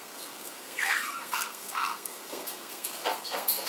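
A pet parrot making three soft, short calls between about one and two seconds in.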